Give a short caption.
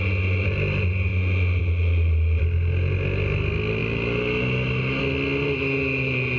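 YCF 125cc four-stroke pit bike engine heard from onboard at speed, its pitch climbing under throttle and dropping sharply several times as the throttle is closed for corners, with a steady hiss underneath.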